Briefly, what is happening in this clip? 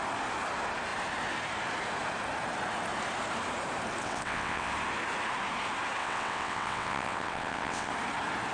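Steady highway traffic noise from passing cars and trucks, with tyre noise throughout.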